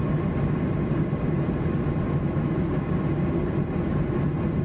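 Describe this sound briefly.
Jet airliner in flight, heard inside the passenger cabin: a steady low rumble of engine and airflow noise with a faint even hum above it.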